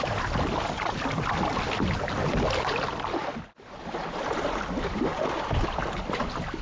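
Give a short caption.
Kayak paddle strokes splashing in the water, an irregular wash of splashes and drips, in three stretches broken by two short gaps.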